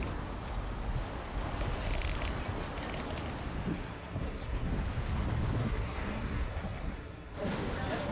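Wind buffeting an outdoor microphone, a low uneven rumble that rises and falls in gusts.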